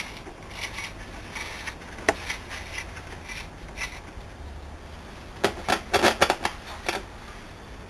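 Sharp clicks and light metallic knocks from hands working the controls and sheet-metal chassis of an old valve radio, with a quick cluster of clicks about five and a half to six and a half seconds in, over a faint low hum.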